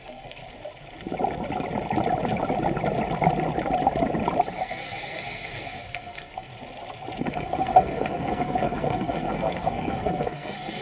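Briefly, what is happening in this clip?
Scuba diver breathing through a regulator: a short hissing inhale.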